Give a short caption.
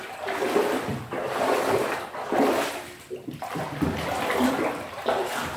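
Legs wading through floodwater inside a flooded house.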